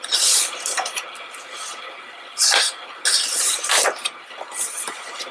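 Photobook pages turned by hand: papery swishes and several sharp paper snaps and taps, the two loudest about a third and two thirds of the way through, as a page flips over and is pressed flat.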